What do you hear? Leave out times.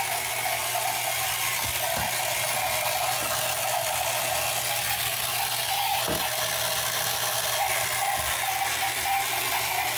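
The battery-powered electric motor and gearing of a 1968 Ideal Motorific Boaterific 'Outboard Avenger' toy outboard running steadily as it drives the boat along, with a few light knocks scattered through.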